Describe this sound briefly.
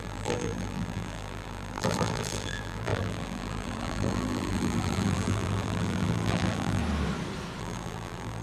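Garbage truck collecting yard waste.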